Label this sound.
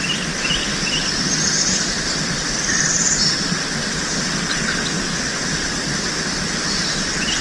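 bird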